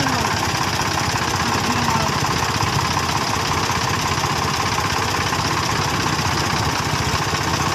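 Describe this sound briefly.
Sonalika DI-50 tractor's diesel engine working under load as it hauls a loaded trolley through mud.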